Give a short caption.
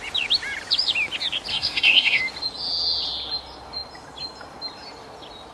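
Wild birdsong.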